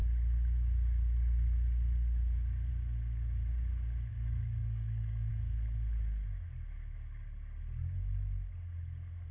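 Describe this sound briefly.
CMB91RS nitro methanol engine of an RC offshore race boat running at low revs, heard muffled and close, as a low steady rumble.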